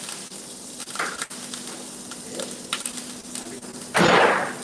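Fish frying in a pan on a gas burner with a faint steady sizzle and a few small clicks. About four seconds in, a sudden loud rush of noise fades away over nearly a second.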